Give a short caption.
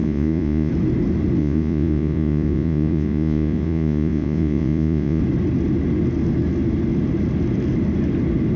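Steady low cabin noise inside a Boeing 737-800 in flight: engine and airflow noise from its CFM56-7B turbofans, unchanging throughout, with a faint thin steady whine above it.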